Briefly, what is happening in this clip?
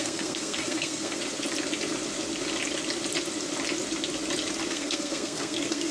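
Pieces of smoked pork jowl frying in hot oil: a steady bubbling sizzle with frequent sharp pops and crackles.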